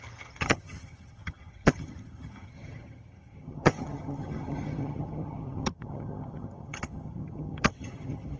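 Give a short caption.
Aerial fireworks shooting off one after another.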